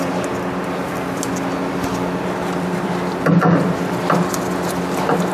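A small screw being fitted to a 4720 print head in a printer carriage: one sharp click about three and a half seconds in as it is set in place, then a few light clicks as a screwdriver turns it down. A low steady hum runs underneath.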